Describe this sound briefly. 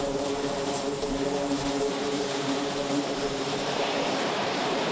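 Military aircraft engines running at high power on a carrier flight deck, a steady loud rushing noise.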